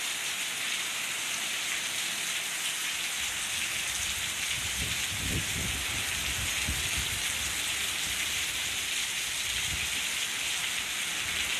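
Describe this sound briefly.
Heavy rain pouring steadily.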